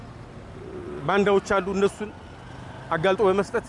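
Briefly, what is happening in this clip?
A man speaking in short spells, with the steady noise of street traffic in the gaps between his phrases.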